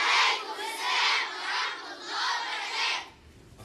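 A class of children shouting a reply in unison: three loud chanted phrases, ending about three seconds in.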